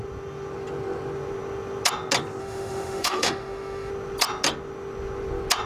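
Starter solenoid on a failing starter clicking as the key is turned: a sharp double click each time, four times about a second apart. The starter motor does not crank the engine, the sign of a starter going bad.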